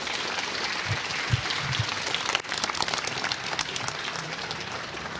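Audience applauding, a dense patter of clapping that eases off slightly toward the end.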